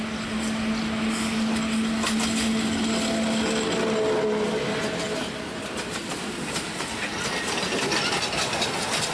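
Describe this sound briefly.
A PKP ET22 electric locomotive approaches and passes.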